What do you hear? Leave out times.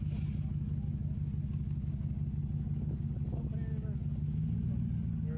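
Pickup truck engines running under load and revving up and down as a stuck truck is pulled out of mud on a tow strap, the pitch rising and falling in long swells.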